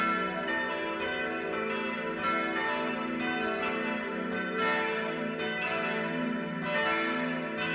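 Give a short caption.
Full peal of four church bells ringing together, their strokes overlapping in a continuous, irregular stream of long ringing tones.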